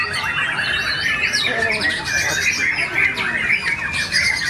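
White-rumped shama (murai batu) singing without a break: a dense, fast run of whistles, trills and chattering notes, overlapping with other birds singing around it.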